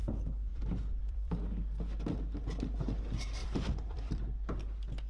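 Irregular footsteps and knocks on bare wooden floorboards as things are moved about and tidied, with cloth rustling about three and a half seconds in, over a steady low hum.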